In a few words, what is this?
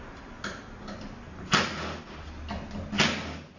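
impact driver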